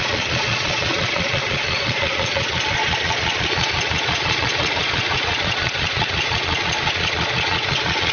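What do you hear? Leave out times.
2002 Honda Accord's 2.3-litre SOHC four-cylinder engine idling with an uneven, pulsing beat from a misfire on cylinder four, which the owner guesses is probably a broken ring or low compression.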